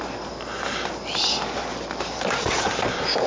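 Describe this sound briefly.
Scattered clicks and knocks of a screw and cordless drill being handled against a metal solar-panel bracket on a ribbed steel roof.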